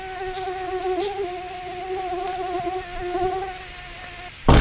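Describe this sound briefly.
Mosquito buzzing: a thin, steady whining hum that wavers slightly in pitch.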